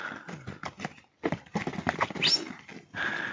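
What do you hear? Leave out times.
Pack ponies walking over a rocky trail, their hooves clopping and knocking on stones in an uneven run of strikes.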